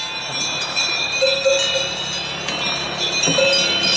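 Bells on grazing cows clanking irregularly, several bells ringing at different pitches, with a dull knock about three and a half seconds in.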